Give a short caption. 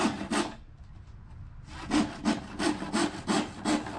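Handsaw cutting through a wooden board.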